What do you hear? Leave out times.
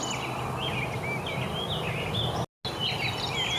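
Looped nature ambience.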